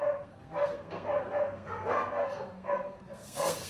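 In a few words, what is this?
dog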